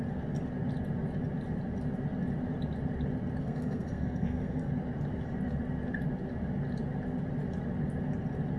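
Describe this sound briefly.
Cat licking and chewing at a piece of fried chicken held in a hand, making faint wet smacks and small clicks over a steady low hum.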